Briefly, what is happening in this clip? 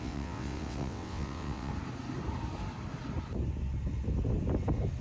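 Diesel-hauled freight trains: a Union Pacific freight passes close by, locomotive engine rumble and rolling cars on the rails.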